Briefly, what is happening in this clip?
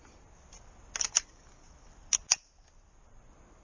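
Pistol-caliber carbine firing on a USPSA stage.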